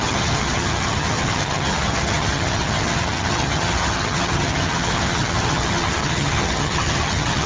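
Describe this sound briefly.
Many fountain jets spraying and splashing down into a pool: a steady, even rush of falling water.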